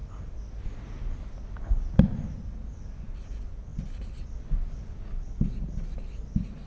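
Marker pen writing on a whiteboard: soft scratching strokes as letters are drawn, with one sharper click about two seconds in.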